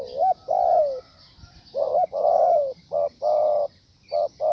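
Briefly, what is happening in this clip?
Male spotted doves cooing in three bouts of short, evenly repeated notes.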